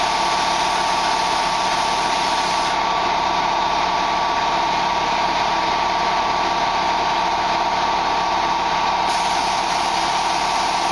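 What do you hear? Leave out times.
Spray-painting air equipment running steadily with a constant droning whine. A high hiss cuts out and comes back several times over it.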